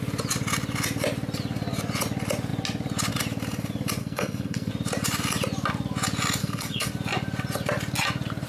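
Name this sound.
machine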